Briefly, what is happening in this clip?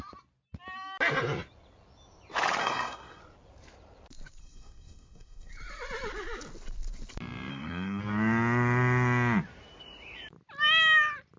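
Goats and sheep bleating: a run of separate calls one after another with short gaps, many of them wavering.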